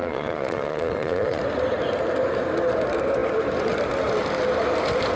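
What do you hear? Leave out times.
O-gauge model train running steadily along the track: a Southern Pacific-liveried locomotive pulling streamlined passenger cars, giving a continuous, even running sound from its motor and wheels.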